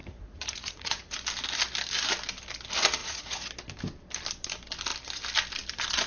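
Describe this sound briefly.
Foil trading-card pack wrappers crinkling and tearing as the packs are ripped open by hand, in irregular crackly bursts.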